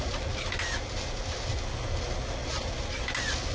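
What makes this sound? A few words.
robot mechanism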